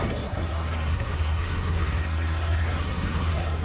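KTM 250 Adventure's single-cylinder engine idling steadily, a low, even pulsing hum.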